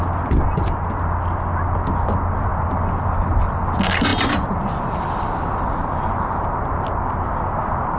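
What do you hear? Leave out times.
Scattered clicks and knocks as the clips and stay rods of a hard-shell roof-top tent are fitted and handled, over a steady low hum.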